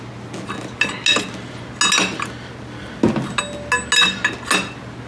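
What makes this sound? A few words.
wrench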